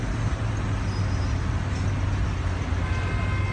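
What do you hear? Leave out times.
Steady road traffic with a low rumble.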